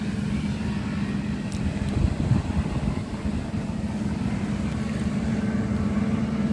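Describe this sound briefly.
Diesel farm machinery running steadily, a low engine drone: a Zetor tractor close by with a combine harvester working behind it.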